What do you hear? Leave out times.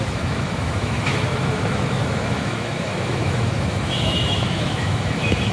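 Steady low road and engine rumble of a car driving, heard from inside the cabin.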